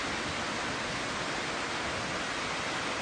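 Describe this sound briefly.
Waterfall cascading down a rock face: a steady, unbroken rush of falling water.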